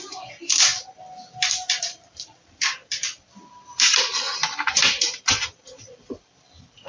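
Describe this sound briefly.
Irregular sharp clicks and taps from hands handling the opened laptop and its charger plug.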